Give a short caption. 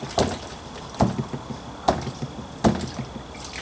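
Water trickling faintly in a plastic spring-collection barrel.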